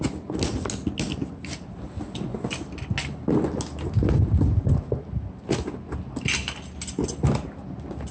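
Cardboard shipping box being handled while its plastic packing tape is picked at with fingers and then cut with a snap-off utility knife. The sound is irregular scraping, crackling and knocking, with one sharper knock about halfway through.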